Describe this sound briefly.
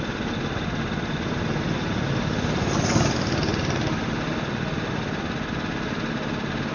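Onboard sound of a Ninja kart running on a wet track.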